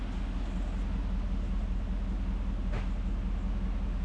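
2013 GMC Yukon's 6.2-litre V8 idling steadily, heard close to the exhaust tailpipe. A single light click about three seconds in.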